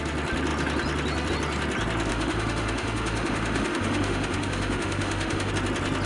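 Small electric motor of a miniature toy concrete mixer running steadily with a whirring rattle as its tin-can drum turns and tips out wet concrete. A sharp click just after the start and another near the end.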